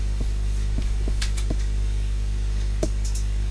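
A handful of short computer keyboard clicks, irregularly spaced, over a steady low hum.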